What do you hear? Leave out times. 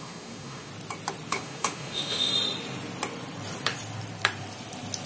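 Hot oil sizzling in a nonstick frying pan as stuffed green chillies are laid into it.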